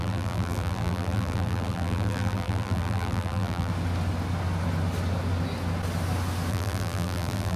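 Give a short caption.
Steady low engine hum on a ferry's vehicle deck.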